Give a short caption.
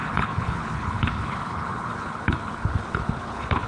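A soccer ball being juggled: a run of sharp thuds as the ball is kept up off the foot, knee and head.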